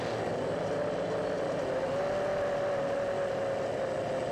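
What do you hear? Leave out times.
A hexacopter's electric motors and propellers buzzing steadily in flight, the pitch of the whine wavering up and down.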